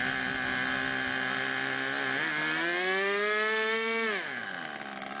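Small two-stroke gas engine of a radio-controlled boat running out of the water, idling steadily, then revving up over about two seconds and dropping quickly back to idle.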